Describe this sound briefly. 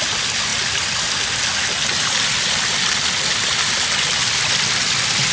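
Backyard pond waterfall.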